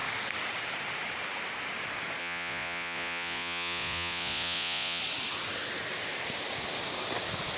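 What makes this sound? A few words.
waterfall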